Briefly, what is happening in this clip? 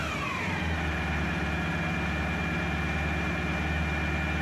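Honda ST1100's V4 engine idling.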